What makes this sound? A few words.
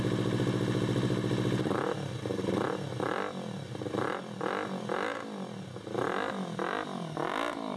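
motorcycle exhaust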